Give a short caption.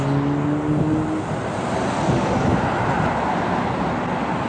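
Fire trucks' diesel engines running as they drive past on a busy road, with steady traffic noise.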